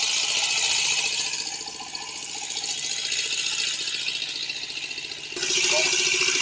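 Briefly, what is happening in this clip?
Fishing boat's engine running steadily while trolling.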